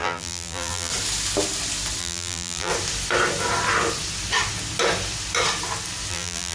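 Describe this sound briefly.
Chopped onion and tomato frying on a flat chapati tawa, making a steady sizzle, while a spatula scrapes and taps on the pan again and again.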